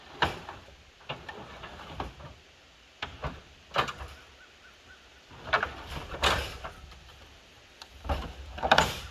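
Knocks, scrapes and rattles of an IBC tote, a plastic tank in a steel cage, being shoved and tipped over on a steel trailer, in about ten separate clatters with the loudest near the end. A low rumble of wind on the microphone runs underneath.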